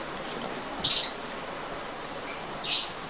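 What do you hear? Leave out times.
Lovebirds giving shrill chirps.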